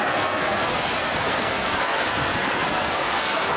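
Sea waves rushing and breaking along the hull of a sailboat under way in rough water, swelling louder twice. Wind buffets the microphone throughout.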